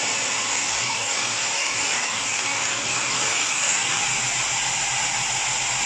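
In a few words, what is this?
drill press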